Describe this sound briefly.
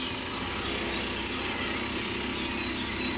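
A car engine grows louder as the car drives up across a grass field.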